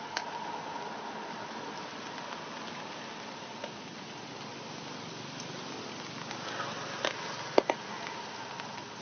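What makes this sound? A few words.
clicks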